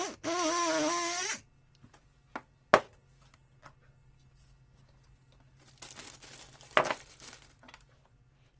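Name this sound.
electric lockpick gun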